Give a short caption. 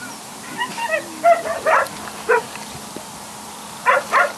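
English pointer on the leash giving short, high whines and yips: a few scattered calls.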